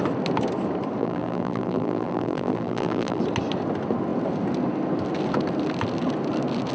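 Rain striking a moving car's windshield and roof: a steady rushing hiss dotted with irregular sharp ticks of drops.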